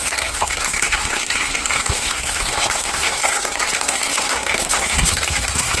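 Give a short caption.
Battered catfish pieces deep-frying in hot oil: a steady crackling sizzle full of fine pops.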